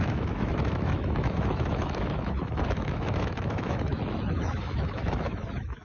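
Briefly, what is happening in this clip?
Loud wind buffeting the microphone over the rumble and clatter of a military vehicle driving fast, turning into a churning rush of splashing water as the vehicle plunges into a river.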